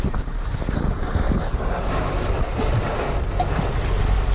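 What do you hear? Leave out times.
Wind buffeting a microphone mounted on the outside of a 4x4 as it drives along a dirt trail, over a steady low rumble from the vehicle and tyres. Scattered short knocks and clicks come through the rough-track noise.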